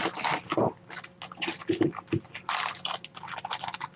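Soft, irregular rustling and crinkling of packaging being handled, in a quick run of short scrapes and crackles.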